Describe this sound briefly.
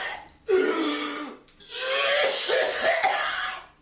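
A person coughing hard through a surgical mask: three loud coughs, the last one a long coughing fit.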